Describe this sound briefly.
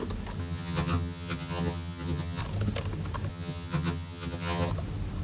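A string of faint, irregularly spaced keystrokes on a computer keyboard as a file name is typed, over a low steady hum.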